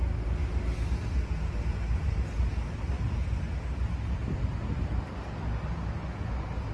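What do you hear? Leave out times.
Road traffic.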